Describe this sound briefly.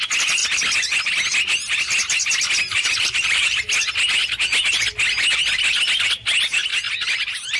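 Loud lure recording of yellow-vented bulbul (trucuk) calls for trapping birds: dense, continuous, rapid chattering.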